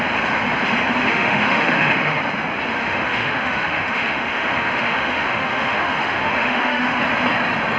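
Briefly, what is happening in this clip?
LHB passenger coaches of a Rajdhani Express passing at speed: a steady rush of wheels on rail.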